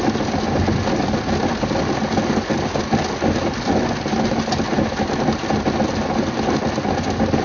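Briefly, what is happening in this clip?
Heavy rain drumming steadily on a car's roof and windows, heard from inside the cabin.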